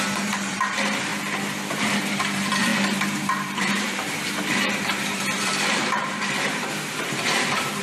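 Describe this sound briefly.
Automatic hook attachment welding machine running: a steady hum under continuous metallic clatter and crackling.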